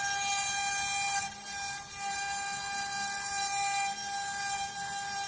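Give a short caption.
CNC wood router spindle running with a steady high-pitched whine while the bit carves a relief panel in wood, with a hiss of cutting over it.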